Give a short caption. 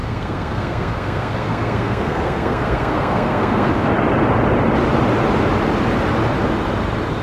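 Boeing 737 jet airliner's engines at takeoff power during the takeoff roll and lift-off: a steady rumble that swells and dips.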